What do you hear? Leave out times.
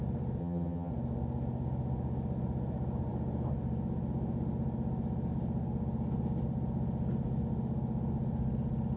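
A steady low hum from a running engine or motor.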